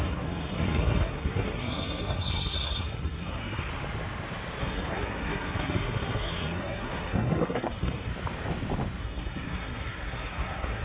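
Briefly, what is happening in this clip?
Wind buffeting the camera microphone on a moving motor scooter, over the scooter's engine and road noise, with a few faint high tones from traffic.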